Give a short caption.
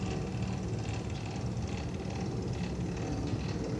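KEY Automation RAY electric swing-gate operators running as the two gate leaves close: a steady motor hum with scattered light clicks.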